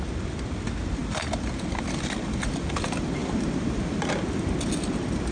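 Scattered small metallic clicks and clinks of a compact Iwatani gas burner being handled and set up, over a steady low rumble.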